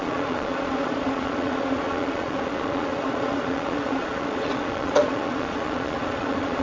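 Steady, even machine hum at a fixed pitch, with one short sharp click about five seconds in.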